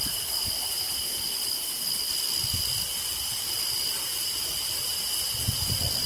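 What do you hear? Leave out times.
Night insects trilling steadily in two continuous high-pitched tones.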